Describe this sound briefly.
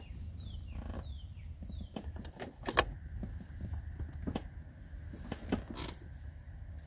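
Engine idling with a low, steady rumble, heard from inside the car on its first run after a timing chain replacement.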